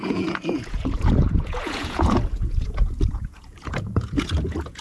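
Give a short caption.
Water slapping and lapping against the hull of a drifting jet ski, with wind gusting unevenly on the microphone.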